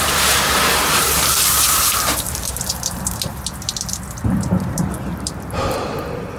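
Garden hose spray nozzle blasting water against a truck's tyre and wheel well: a steady hiss that stops about two seconds in. Water then drips and splatters off the wet tyre and suspension in quick irregular ticks.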